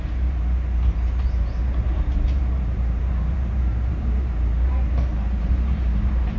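Steady low background rumble, with a few faint clicks of computer keyboard typing now and then.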